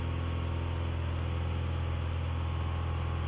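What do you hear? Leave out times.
Cessna 182's piston engine and propeller at climb power after takeoff, heard inside the cockpit as a steady low drone.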